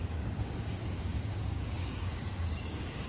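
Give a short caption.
Freight cars of a double-stack intermodal train rolling past at close range: a steady, loud rumble of steel wheels on the rails, with scattered sharp clicks from the wheels crossing rail joints.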